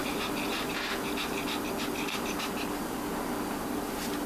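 A small shaggy dog close by, making faint irregular clicking mouth and breathing sounds over a steady low hum.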